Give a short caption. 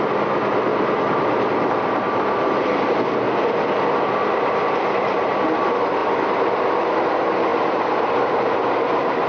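Tobu 10050 series electric train running at speed, heard aboard car MoHa 15652: continuous wheel-and-rail noise with a rhythmic pounding from a large flat spot worn on a wheel, under several steady whining tones that drift slowly in pitch.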